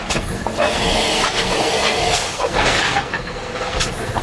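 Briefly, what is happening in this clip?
Southern Railway 2-8-0 steam locomotive No. 630 heard from inside its cab while under way: a loud, steady hiss of steam and working machinery.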